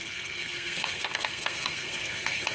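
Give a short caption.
Turkey thigh frying in oil in a Kazan Afghan pressure cooker.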